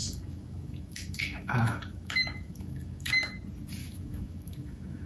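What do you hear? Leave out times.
People crunching and chewing spicy cheese puffs, the 6 Hot Balls challenge snacks.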